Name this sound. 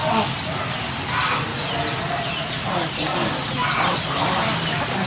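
chicken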